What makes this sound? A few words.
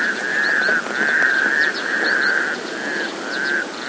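frog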